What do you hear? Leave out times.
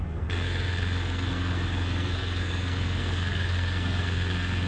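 Single-engine Cub bush plane's engine and propeller: a steady low drone with a hiss of rushing air, heard from inside the cabin in flight.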